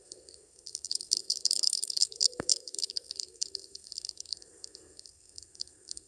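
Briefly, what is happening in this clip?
Hair cracking: a lock of hair rolled tight between the fingers and pulled, giving a dense, fine crackle of tiny clicks.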